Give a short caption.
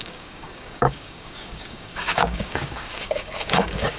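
Cleaver chopping on a wooden board: a few separate knocks.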